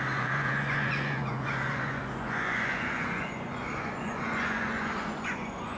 Rathgannon, Warrenpoint, Newry, UK - Rathgannon Competing Crow Colonies
Recorded with a Roland R-26 and a pair of DPA 4060s
26 May 2018, ~20:00